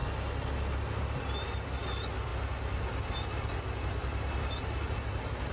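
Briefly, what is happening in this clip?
Fiat 480 tractor's three-cylinder diesel engine running steadily under load, a loud low rumble, as it strains with its wheels sunk in a deep pile of chopped green fodder.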